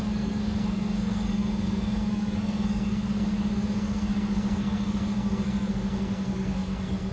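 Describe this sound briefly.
Cabin sound of a Boeing 717-200 taxiing: the steady drone of its Rolls-Royce BR715 turbofans at taxi power over a low rumble.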